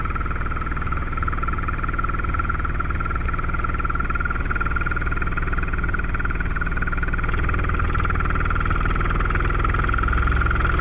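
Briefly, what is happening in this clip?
Racing kart engine running on track, recorded onboard.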